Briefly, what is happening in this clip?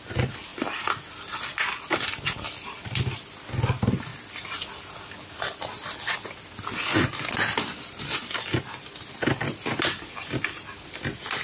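A square sheet of paper being folded and creased by hand: faint, irregular crinkling and rustling with sharp little crackles as the folds are pressed.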